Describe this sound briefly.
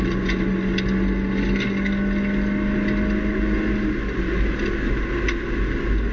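Nissan 350Z's 3.5-litre V6 through a Nismo cat-back exhaust, heard from inside the cabin at speed on track: the engine rises in pitch in several short runs, each broken off.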